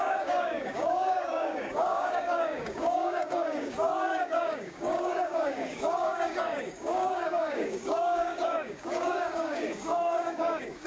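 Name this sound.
crowd chanting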